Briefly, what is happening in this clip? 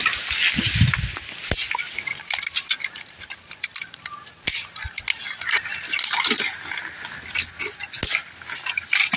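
Sticks and split wood knocking and clattering against the stones of a campfire ring, with rustling and scraping as old ash and twigs are cleared and kindling and shavings are laid.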